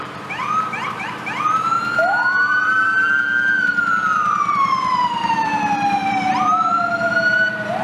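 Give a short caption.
Emergency vehicle sirens wailing.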